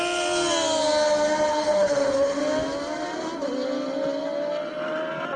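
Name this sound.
motorcycle engine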